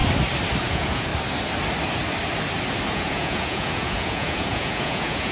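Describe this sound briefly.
Waterfall rushing steadily, an even wash of falling water.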